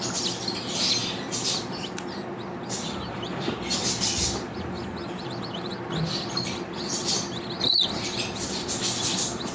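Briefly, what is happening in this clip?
A hatching chicken chick peeping, many short high chirps at an uneven pace.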